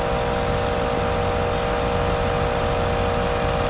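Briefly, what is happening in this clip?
Tractor engine running steadily as it pulls a working boom sprayer, a droning hum that grows slightly louder as it comes closer.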